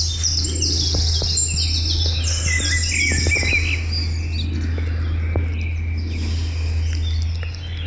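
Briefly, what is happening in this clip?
Several songbirds singing.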